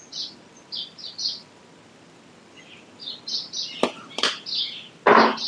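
A spice jar of dried grilling herbs shaken over a bowl in short, soft bursts of rattling, followed about four seconds in by a few sharp knocks and clinks as the jar goes back among other jars on a shelf, the loudest near the end.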